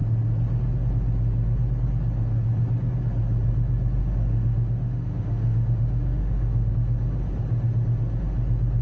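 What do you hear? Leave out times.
Tugboat's diesel engines running steadily: a loud, deep hum with a slight regular pulse.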